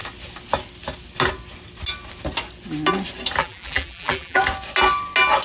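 Two wooden spatulas stirring and tossing fried rice in a nonstick frying pan, with irregular knocks and scrapes of wood against the pan.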